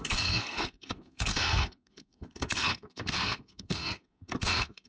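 Cordless power wrench on a long extension, run in about seven short bursts with a whine that bends in pitch, spinning out the 12 mm case-half bolts of a Subaru boxer short block.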